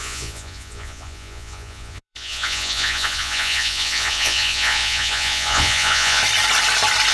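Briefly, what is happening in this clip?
Breaded beef schnitzel frying in hot sunflower oil in a stainless steel pan.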